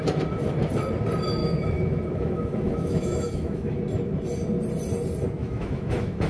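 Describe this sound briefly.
Heritage electric tram running along its track, heard from on board: a steady rumble with scattered clicks and knocks, and several spells of high-pitched steel wheel squeal.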